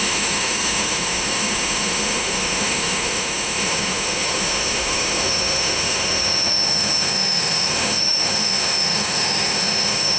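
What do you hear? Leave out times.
Ultra-high-speed piercing burr spinning at about 330,000 rpm, a dental-style air-turbine handpiece, giving a steady high whine over a rush of air.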